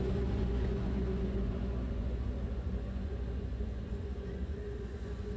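A steady low machine hum with a droning tone, slowly fading.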